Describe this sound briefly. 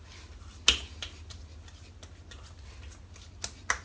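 Hands patting and slapping witch hazel onto a freshly shaved face.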